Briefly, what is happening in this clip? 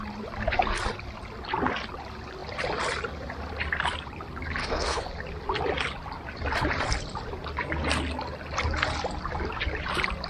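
Kayak paddling.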